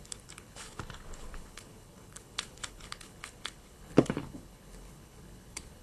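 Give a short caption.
Small clicks and ticks of a precision screwdriver turning a tiny screw out of the Tokyo Marui Glock 19's hop-up chamber, with fingers handling the small parts.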